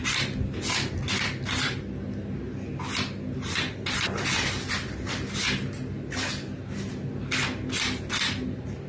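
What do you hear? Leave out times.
Plastic tiles of a Rubik's Race sliding-tile puzzle clicking as they are pushed around the board, in quick irregular runs of sharp clicks with short pauses between them.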